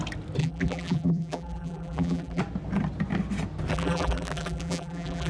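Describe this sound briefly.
Cooking oil glugging out of a plastic jerrycan into a flat pan, with clicks and knocks from handling, over a steady low hum.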